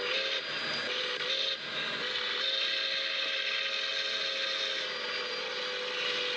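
Milwaukee Road 261's steam whistle blowing: two short blasts, then a long one held for several seconds, over the steady noise of the moving train.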